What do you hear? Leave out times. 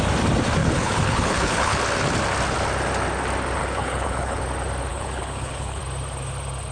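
Farm tractor engines running as tractors in a procession drive past one after another.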